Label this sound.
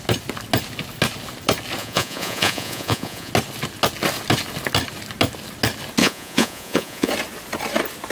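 mattock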